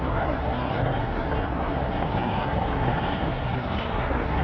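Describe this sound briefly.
Airbus EC120B Colibri helicopter running in low flight: the steady low beat of its three-blade main rotor under the rush of its single turboshaft engine.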